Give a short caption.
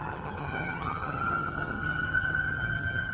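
Emergency vehicle siren wailing.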